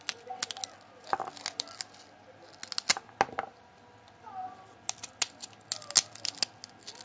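Kitchen knife cutting celery stalk into pieces, with irregular crisp clicks and snaps as the blade goes through the stalk.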